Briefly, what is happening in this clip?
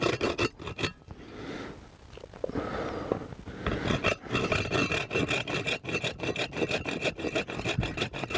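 Hand saw cutting through wood with quick back-and-forth rasping strokes, in bouts broken by a couple of short pauses.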